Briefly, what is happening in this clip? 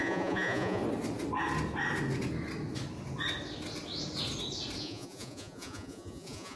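An animal in the background giving repeated short, high-pitched calls in little clusters of two or three.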